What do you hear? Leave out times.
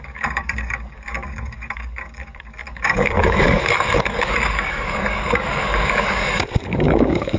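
Wind buffeting the microphone of a video camera hung from a basket fishing rig, with knocks as it swings on the line.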